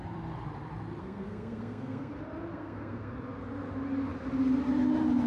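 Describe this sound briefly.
Street traffic.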